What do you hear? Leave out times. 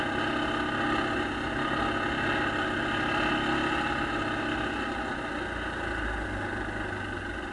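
1996 Yamaha Kodiak ATV's single-cylinder four-stroke engine running steadily while riding on snow.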